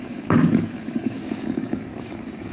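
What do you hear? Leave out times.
White plastic three-lobed fidget spinner spinning freely on its bearing, lying flat on a wooden table: a steady whirring hum with a high hiss that slowly thins out.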